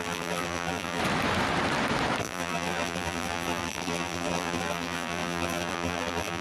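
Steady even background hiss with two sharp clicks, the first about two seconds in and the second a second and a half later.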